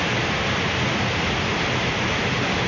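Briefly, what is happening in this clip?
Cave floodwater rushing loudly through a narrow rock passage as a steady white-water torrent.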